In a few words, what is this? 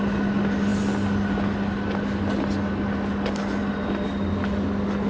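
vehicle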